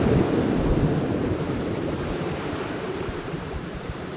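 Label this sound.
waves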